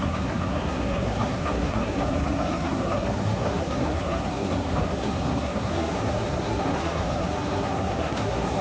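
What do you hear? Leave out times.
Gill 961 combine harvester's diesel engine and threshing machinery running steadily under load. Heard close up while grain is augered into a trailer, with a strong hiss on top.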